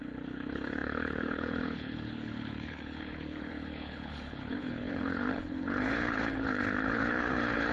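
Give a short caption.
Suzuki LTZ400 quad's single-cylinder four-stroke engine under way, revving up and easing off several times, with sharp knocks and rattles as it runs over a bumpy gravel track.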